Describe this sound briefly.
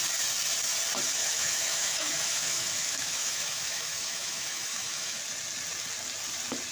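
Thin-cut potato sticks sizzling as they fry in hot oil in a metal pan, stirred with a spatula that gives scattered scrapes and taps against the pan.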